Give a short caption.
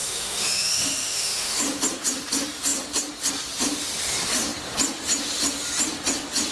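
JZ class 25 0-6-0 steam tank locomotive working at walking pace, steam hissing from its cylinders, with short rising-and-falling squeals now and then.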